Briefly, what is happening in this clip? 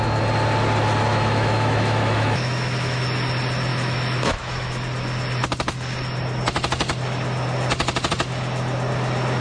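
Tank engine running with a steady low drone and a high whine, while rapid gunfire comes in short bursts several times.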